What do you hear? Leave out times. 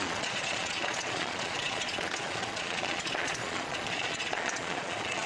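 Automated sheet-handling machine with a powered roller conveyor running: a steady mechanical clatter thick with small clicks and knocks.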